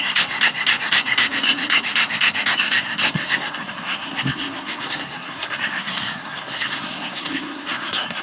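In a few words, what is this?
dog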